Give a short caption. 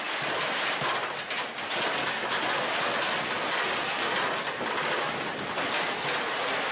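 Fish-handling conveyor and deck machinery on a fishing boat, running with a steady, dense mechanical clatter.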